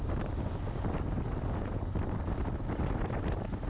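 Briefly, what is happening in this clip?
Heavy, steady wind buffeting on a riding camera's microphone, with the motorcycle's engine and road noise running underneath.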